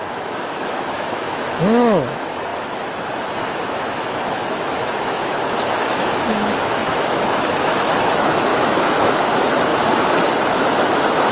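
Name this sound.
river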